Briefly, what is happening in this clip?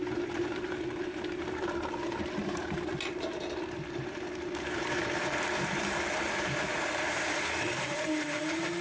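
Vita-Mix 5200 blender motor switched on at low speed and run up while blending pesto.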